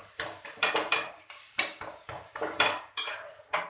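A metal spatula scraping and clinking against a nonstick tawa as a paratha is turned and lifted off, a string of short scrapes, about two a second.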